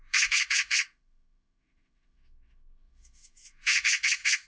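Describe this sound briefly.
Oriental magpie calling in two bursts of harsh, rapid chattering notes.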